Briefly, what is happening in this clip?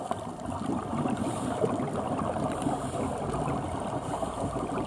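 Underwater sound.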